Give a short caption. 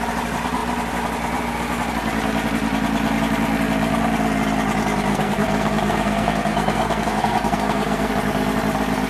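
A 175 HP Evinrude V6 two-stroke outboard running steadily on a flushing hose.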